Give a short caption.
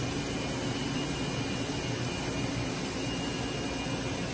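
Plastic corrugated pipe extrusion machinery running in a factory hall: a steady, unchanging hum with a low drone and a few faint high whining tones.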